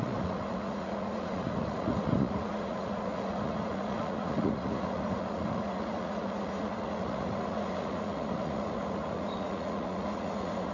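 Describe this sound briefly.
Standing locomotives, a DE10 diesel-hydraulic coupled to a C11 steam locomotive, making a steady engine hum with one constant low tone.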